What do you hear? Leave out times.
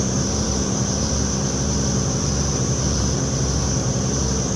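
Truck engine running while driving, with road noise.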